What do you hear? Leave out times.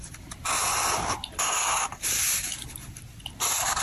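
Black Sharpie marker drawing on paper.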